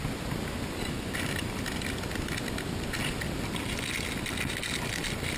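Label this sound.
plastic packet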